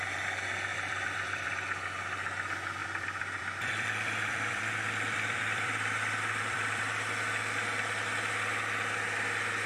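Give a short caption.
Tractor engine running steadily as it pulls a rotary tiller through a flooded rice paddy, a low even hum.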